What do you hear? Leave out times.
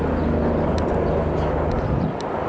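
Leonardo AW169 twin-engine helicopter flying low overhead.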